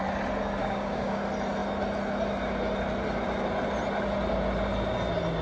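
Radio-controlled scale model truck running, with a steady hum that drops a little in pitch near the end.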